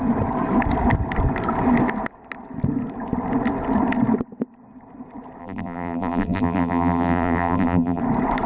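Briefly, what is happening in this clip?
Muffled underwater water noise picked up by a submerged camera in rough, choppy water.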